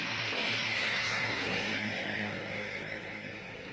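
An engine running steadily at low speed, with a rushing noise that swells and fades about a second in.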